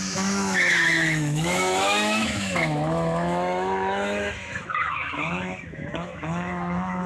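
Fiat 126p rally car with a swapped engine launching hard from the start line. The engine revs high and drops in pitch at two quick upshifts, with tyres squealing briefly about half a second in. Later the engine note comes and goes as the car accelerates away across the lot.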